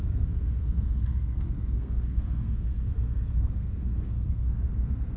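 Calico cat purring steadily while being stroked, a continuous low rumble close to the microphone.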